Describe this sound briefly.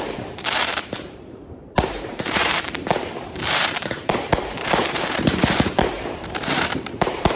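Aerial fireworks bursting: many sharp bangs over dense crackling.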